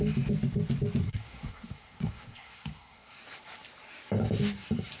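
Fingertips rapidly patting and pressing a round of soft dough flat on a metal tray, a quick run of soft thuds that dies away after about a second and a half. A short louder sound comes near the end.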